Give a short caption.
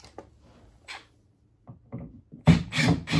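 Hands working on the wiring and parts inside a ceiling cassette air conditioner: scattered small clicks and knocks.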